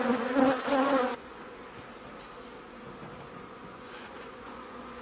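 An insect-like buzz, a steady pitched drone, cuts off abruptly less than one and a half seconds in. After it, only a faint hiss with a few scattered faint ticks.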